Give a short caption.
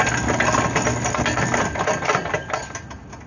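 Electric linear slide gate opener running: a steady motor hum with clattering and rattling as the gate moves.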